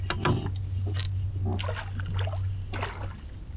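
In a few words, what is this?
boat gear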